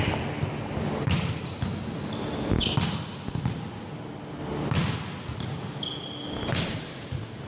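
Volleyballs being dug and bouncing on a hard gym floor: about four sharp smacks, one every two seconds or so. Short high sneaker squeaks come between them.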